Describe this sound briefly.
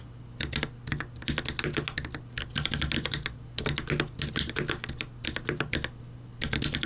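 Typing on a Space65 custom mechanical keyboard with lubed Tealios V2 linear switches, GMK ABS keycaps and a carbon fibre plate.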